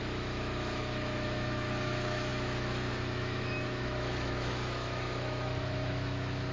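Hydraulic wool press running, its motor and pump giving a steady mechanical hum as the ram ('monkey') pushes fleece into the bale.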